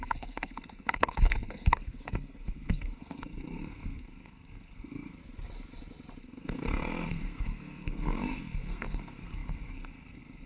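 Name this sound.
dirt bike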